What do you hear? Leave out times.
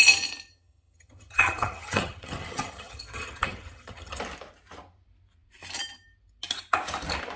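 Dry dog kibble being scooped and poured into a ceramic dog bowl: several bouts of rattling clatter.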